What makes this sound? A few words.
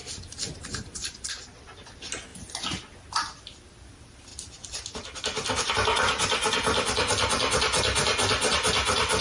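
dog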